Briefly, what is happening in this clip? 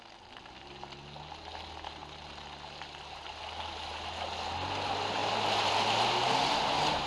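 Off-road 4x4 engine under load.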